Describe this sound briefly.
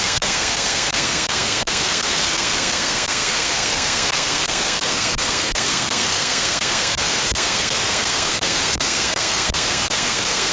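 Loud, steady static hiss like white noise, strongest in the treble, with a few faint clicks scattered through it.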